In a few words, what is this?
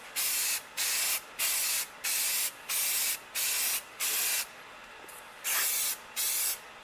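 spray paint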